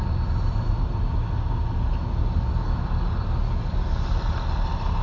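Excavator's diesel engine idling steadily: a continuous low rumble with a faint steady whine above it.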